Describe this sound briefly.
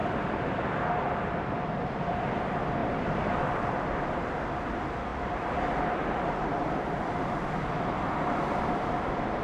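Jet engines of an Airbus A380 (Engine Alliance GP7200s) on the landing rollout.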